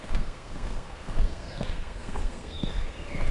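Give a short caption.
Footsteps of a person walking at a steady pace on a paved path, heard close up as a regular run of soft thuds.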